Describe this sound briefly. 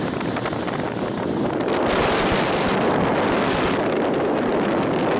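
Motorboat under way: water rushing and spraying off the hull, with wind buffeting the microphone.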